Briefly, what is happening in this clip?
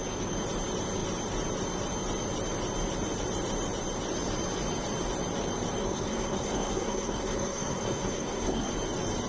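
UV laser marking machine running steadily while it marks glass: an even mechanical whir with a few thin, high, steady whines over it.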